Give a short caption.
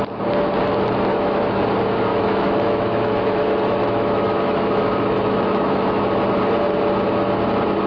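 Inside a New Flyer D40LFR diesel transit bus: the diesel engine running steadily.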